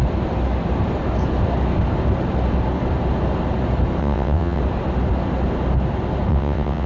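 Steady cab noise inside a Mercedes-Benz truck cruising on a motorway: a low, even engine drone mixed with road and wind noise.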